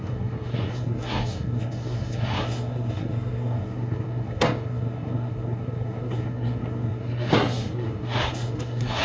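A few sharp knocks and clatters from a power drill and a bearing being handled against a wooden box, over a steady low hum.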